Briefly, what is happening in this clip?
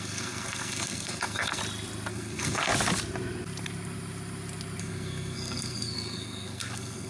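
Wet gill net being hauled by hand out of a river into a wooden boat.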